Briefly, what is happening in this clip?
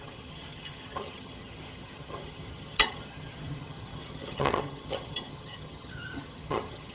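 Sausages sizzling on the hot grate of a gas grill as they are laid down one by one, with a steady hiss.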